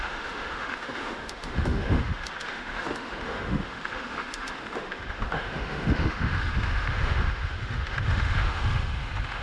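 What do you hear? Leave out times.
Riding a mountain bike down a dirt trail: wind rumbling on the microphone and tyres and frame rattling over the ground.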